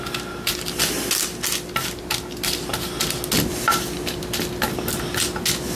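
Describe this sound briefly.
Roasted mixed nuts clicking and clattering as a wooden spatula pushes and spreads them across a paper-lined ceramic baking dish, with the spatula scraping the dish: a quick, irregular run of clicks.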